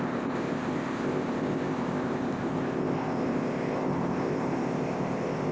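Strong wind buffeting the microphone in a steady rushing noise, mixed with the wash of surf.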